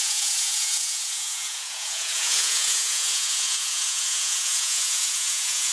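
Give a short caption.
Dry chicken feed poured into a white PVC self-feeder tube.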